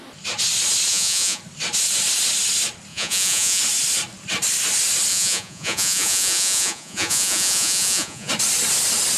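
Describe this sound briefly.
Steam locomotive.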